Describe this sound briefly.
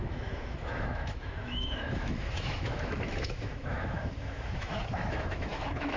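Mountain bike clattering down a flight of stairs, its frame and chain rattling with a run of uneven knocks as the wheels drop from step to step.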